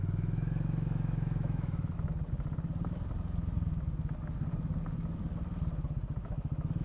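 Motorcycle engine running steadily under way, its pulsing note shifting and settling lower about two and a half seconds in.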